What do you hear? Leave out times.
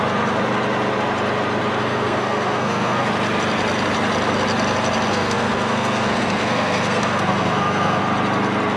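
Lubro Scharmann FU 700 universal milling machine running with a steady mechanical hum.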